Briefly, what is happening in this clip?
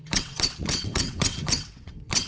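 A JP Rifles GMR-15 9mm pistol-caliber carbine fired in quick strings of about half a dozen shots each, with short pauses between strings. Steel targets clang as they are hit.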